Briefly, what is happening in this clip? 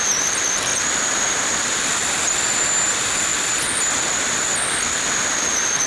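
Wind rushing over a Parkzone Radian model glider's onboard camera in flight, a steady hiss. A thin high whine wavers in pitch above it.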